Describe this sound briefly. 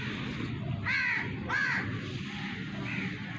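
Crows cawing in short, harsh calls.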